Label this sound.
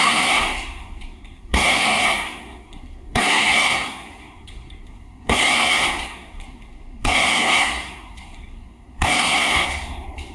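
pistol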